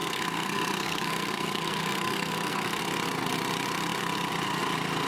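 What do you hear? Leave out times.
Modified garden-tractor engines running steadily under load as two lawn tractors pull against each other in a tug-of-war, with a steady high whine over the engine note.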